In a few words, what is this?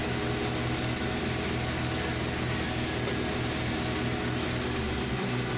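car engine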